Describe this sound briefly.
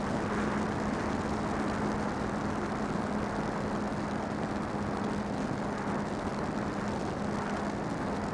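Small electric motor and propeller of an RC airplane heard from on board, running at a steady throttle with a constant hum. Wind rushes over the camera's microphone.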